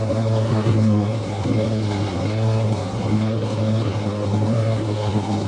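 EGO 52-inch battery-powered riding mower running while it cuts tall grass: a steady whirring hum from its electric blade motors and spinning blades, with a faint high whine above it. It swells briefly about half a second in.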